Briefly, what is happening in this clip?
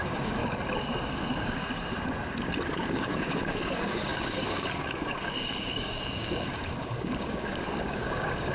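Underwater sound picked up by a camera in a dive housing: a steady muffled rush.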